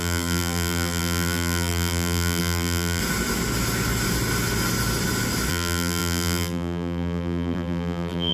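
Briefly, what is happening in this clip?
Steady hum and hiss with fixed whining tones from a standing EMU3000 electric multiple unit's on-board equipment at an underground platform.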